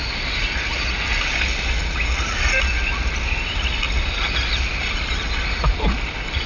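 Wind buffeting the microphone in a low, uneven rumble, over a faint high whine of brushless electric 1/10 RC buggies racing on the track. Two soft knocks about five and a half seconds in.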